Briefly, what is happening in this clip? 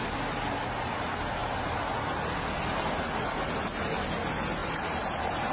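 Steady roadside traffic noise heard through a police body-worn camera: a constant even hiss with a low engine hum underneath, from vehicles running and passing on the highway.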